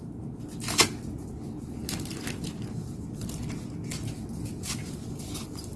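Fabric strap of a knee support sleeve being pulled and wrapped around the knee: scattered short rustles, with one sharp snap about a second in.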